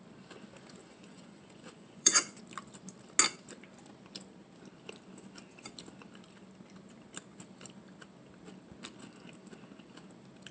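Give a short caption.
Close-up chewing of spaghetti and garlic bread, with a metal fork clicking and scraping against a glass bowl.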